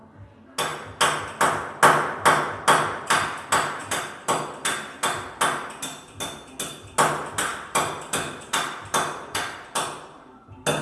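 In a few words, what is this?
hammer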